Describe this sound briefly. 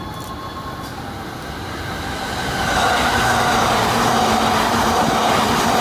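E259 series Narita Express electric train passing at speed without stopping, its wheels running on the rails.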